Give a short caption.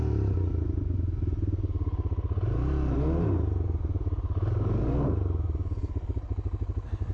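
A vehicle engine revved hard again and again, its pitch rising and falling in repeated surges.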